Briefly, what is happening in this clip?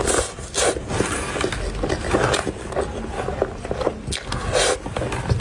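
Close-miked mouth sounds of chewing a soft, cream-filled choux pastry cream puff: irregular wet clicks, smacks and crackles.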